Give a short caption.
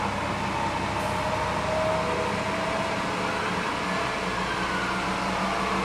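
1994 Toyota Camry four-cylinder engine pulling the car on a chassis dynamometer.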